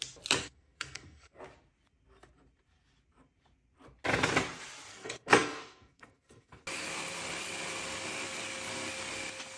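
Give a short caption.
Cordless drill-driver driving screws through metal brackets into a cabinet panel, in short whining runs that rise and fall in pitch, with stretches of other power-tool noise and knocks of panels being handled.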